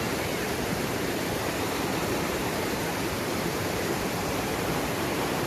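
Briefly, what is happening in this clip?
River water rushing steadily over rocks in shallow rapids.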